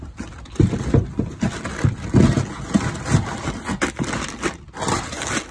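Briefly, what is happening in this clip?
Shoebox tissue paper crinkling and rustling in an irregular, crackly run as sneakers are handled and packed back into their box.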